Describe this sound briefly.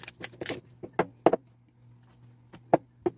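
A string of about a dozen sharp clicks and knocks from hands handling fondant and its plastic packet on a wooden countertop, over a steady low hum.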